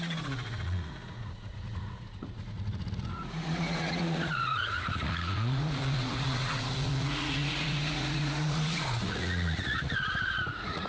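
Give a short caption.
Older Volvo estate car doing burnout donuts on wet tarmac: the engine is held at high revs, falling off and climbing again as the throttle is lifted and floored, while the spinning rear tyres squeal and skid.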